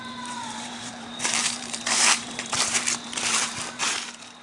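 Dry fallen leaves crunching underfoot: a string of about six crunches starting about one and a half seconds in.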